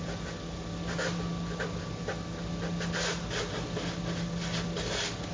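Fine drawing brush scratching across watercolour paper in a series of short, quick strokes, over a faint steady low hum.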